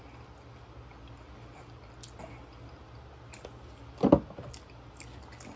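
Plastic squeeze bottle of ketchup squeezed over fries: about four seconds in it gives one short, low squirt-splutter, with a few faint clicks before it. A steady low hum runs underneath.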